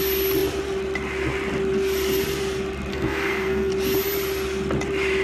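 Hard breathing through a firefighter's full-face breathing-apparatus mask during a stair climb, a hissing breath about every second, over a steady machine hum.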